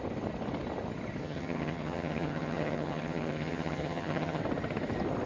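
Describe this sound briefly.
A Mil Mi-8T helicopter running on the ground with its main and tail rotors turning: the steady noise of the rotors under a high whine from its twin turboshaft engines.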